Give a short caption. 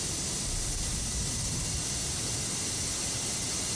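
Steady hiss and rumble of an industrial plant with steam venting.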